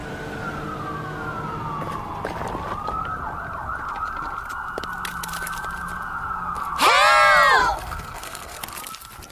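Several emergency sirens wailing together, their pitch sliding down and levelling off, with a loud cry that rises and falls about six and a half seconds in. The sirens fade near the end.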